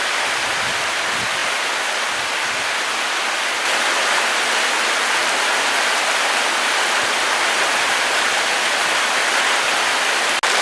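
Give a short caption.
Hammering on wood.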